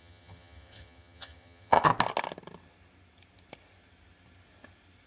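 Plastic fidget spinners clicking and clacking as they are handled. There are a few single clicks, then a quick rattling run of clacks about one and a half seconds in lasting under a second, which is the loudest part.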